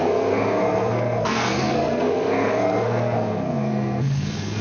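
Pickup truck engines running under load and revving, their pitch holding and then sliding up and down. The sound changes abruptly about one and a half seconds in and again near four seconds.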